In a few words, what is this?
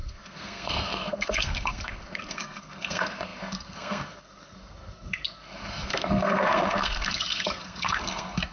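water splashing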